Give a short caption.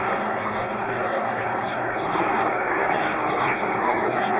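Many small birds chirping and twittering out in the open.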